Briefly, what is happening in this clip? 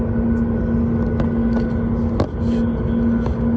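Cabin noise of a Boeing 737 MAX 8 taxiing, heard from a window seat over the wing: the CFM LEAP-1B engines at idle and the cabin air give a steady loud hum with a strong low tone.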